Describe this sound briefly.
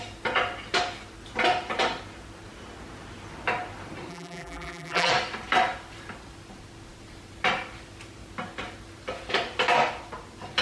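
Irregular metallic clanks and knocks, several ringing briefly, as a new Honda CR250 two-stroke engine is worked into its bare steel frame on a work stand, metal knocking on metal.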